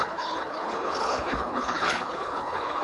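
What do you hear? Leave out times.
A large flock of young Sonali cross-breed chickens clucking and calling together without pause.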